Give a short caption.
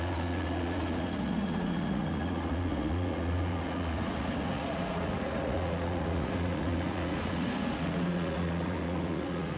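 Class 185 diesel multiple units' diesel engines running, a deep steady drone with a high thin whine over it. The whine rises briefly.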